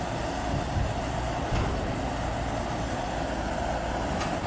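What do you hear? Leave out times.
Yonggong YGX260 crawler excavator's diesel engine running steadily under working load.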